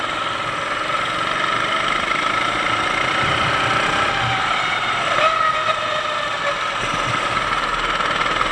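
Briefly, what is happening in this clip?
Sodi kart's 390cc four-stroke engine at racing speed, heard from on board, its pitch dropping and climbing again several times as the throttle comes off and back on through the corners.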